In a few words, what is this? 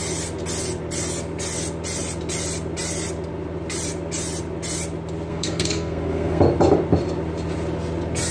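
spray can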